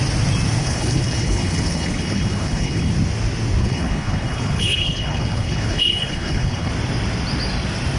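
Steady street traffic noise, a low rumble from passing cars, with two short high-pitched chirps about four and a half and six seconds in.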